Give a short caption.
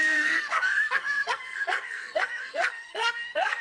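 Loud laughter: a long held note.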